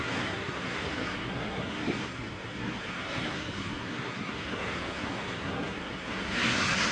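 Water rushing and churning in the wake of a boat under way, with wind buffeting the microphone. The wash swells in waves, loudest near the end.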